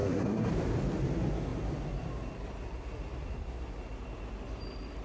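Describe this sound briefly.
A motor vehicle passes close by.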